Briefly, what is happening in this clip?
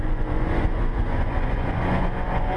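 Porsche 944 race car's four-cylinder engine running hard, heard inside the cockpit over heavy wind and road noise.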